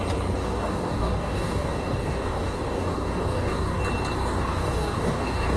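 Steady low engine rumble of motor vehicles, with a faint high beep repeating about one and a half times a second, like a vehicle's reversing alarm.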